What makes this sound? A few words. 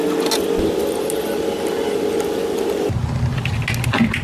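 cable terminal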